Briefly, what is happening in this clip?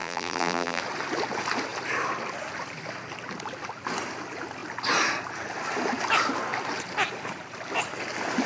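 Pool water splashing and lapping as dolphins surface and move at the edge of the pool.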